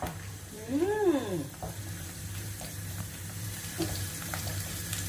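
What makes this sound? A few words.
frying garlic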